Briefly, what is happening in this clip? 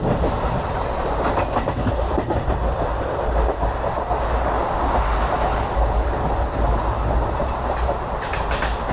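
Express train running at speed, heard from an open coach doorway: a steady rumble and rattle of wheels on the rails.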